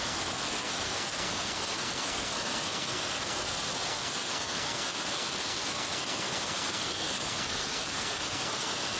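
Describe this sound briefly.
Waterfall cascading down a rock cliff straight into the sea, heard close up as a steady, even rush of falling and splashing water.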